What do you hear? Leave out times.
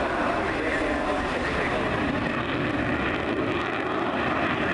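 Jet aircraft flying a display pass.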